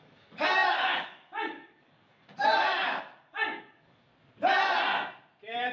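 A group of taekwondo trainees shouting together in time with a leg-raise exercise. There are three rounds about two seconds apart, each a long, loud group shout followed by a shorter single call.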